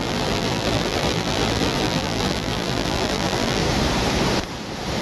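Waterfall and the rain-swollen torrent below it in full spate: a loud, steady rush of water, dipping slightly in level a few times.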